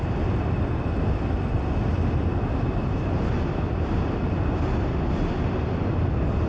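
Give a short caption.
New York City Subway D train rolling slowly around a curve on elevated track, a steady low rumble of steel wheels on rail.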